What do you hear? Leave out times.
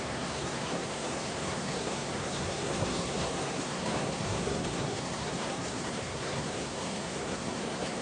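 Steady rainfall: an even, unbroken hiss of rain.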